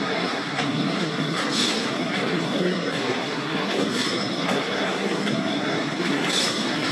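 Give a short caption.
Belt-driven line shafting running: flat belts turning overhead pulleys and wheels make a steady mechanical clatter and rumble with a thin high squeal.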